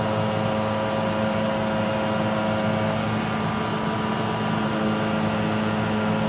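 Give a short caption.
CNC oscillating knife cutting machine running steadily while it cuts thick foam, a loud mechanical hum with several held tones.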